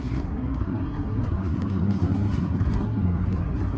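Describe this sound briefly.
Crinkling and rustling of plastic and soft wrapping as a pair of eyeglasses is unwrapped, over a steady low background rumble.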